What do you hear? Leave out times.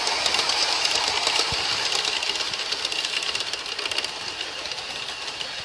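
Bachmann Class 411 4-car EMU model train running on sectional track: a steady motor whir with a dense clatter of wheels over the rail joints.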